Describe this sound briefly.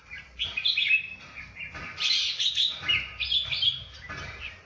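Red-whiskered bulbul singing.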